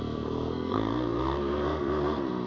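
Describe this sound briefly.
Small ATV engine running at a steady speed.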